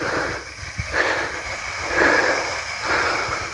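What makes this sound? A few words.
breathing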